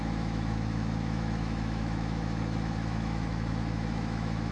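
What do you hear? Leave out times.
Car engine fitted as the inboard motor of a wooden jukung boat, running steadily at constant speed while the boat is under way. It gives an even low drone with no change in pitch.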